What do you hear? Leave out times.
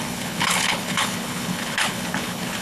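Coil-type putt-putt steam engine of a toy bottle boat running, its pulsing copper coil tapping against an aluminium can. The result is sharp, irregular ticks, often in quick little clusters.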